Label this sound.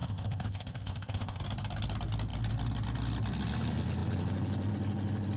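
engine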